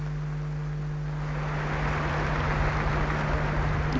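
Steady low electrical hum from the microphone and sound system, under a faint wash of open-air crowd noise that grows a little louder from about halfway through.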